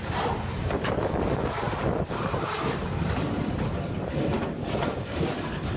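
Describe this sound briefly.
Freight train of boxcars rolling past at close range, wheels clicking and clanking over the rail joints, with a wavering squeal from the wheels now and then.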